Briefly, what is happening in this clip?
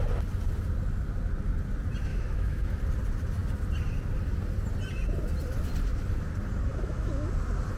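Feral pigeons cooing, with occasional wing flaps, over a steady low rumble.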